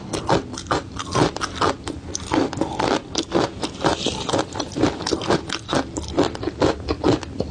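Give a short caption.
Close-miked chewing of a mouthful of crispy flying fish roe (tobiko).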